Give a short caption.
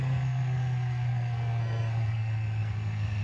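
BMW S1000RR's inline-four engine running under steady throttle, heard from a camera mounted on the bike over wind rush.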